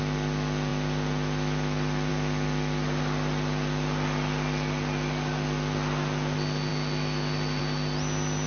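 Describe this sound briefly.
Steady electrical mains hum: one low tone with a stack of evenly spaced overtones, unchanging.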